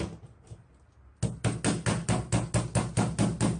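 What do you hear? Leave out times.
A small metal claw hammer tapping the rear chassis pin into the polymer frame of a Tokyo Marui Glock 17 airsoft pistol. A few light, spaced taps come first.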